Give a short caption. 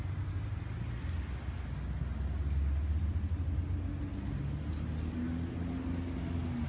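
Red Jaguar F-Type sports car's engine running and revving through the gears as it pulls away, its pitch rising and falling repeatedly.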